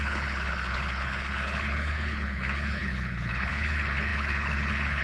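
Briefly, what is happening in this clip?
ARO off-road vehicle's engine working as it pushes through deep snow, under a heavy, steady low rumble.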